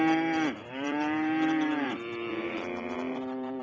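Cattle mooing: three long moos in quick succession, the first two dropping in pitch at their ends, the third longer and with two voices at once.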